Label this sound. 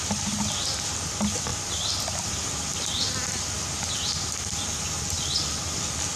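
animal chirp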